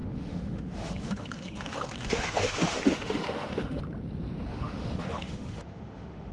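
Water splashing and sloshing in a creek, building to its loudest about halfway through and settling down about five and a half seconds in.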